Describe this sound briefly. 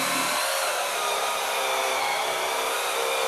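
JML Swivel Sweeper cordless battery sweeper running, its brush motor whining steadily as it is pushed back and forth.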